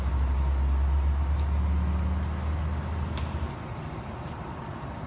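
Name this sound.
truck engine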